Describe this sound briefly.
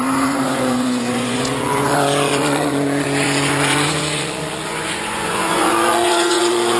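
Car engines under hard acceleration through a racetrack bend, their pitch climbing steadily.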